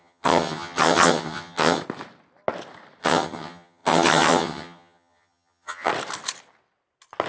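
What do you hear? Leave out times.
Rifle shots fired in quick strings of one to three, many over the stretch, with short pauses between strings. Each shot cracks and leaves a short ringing tail.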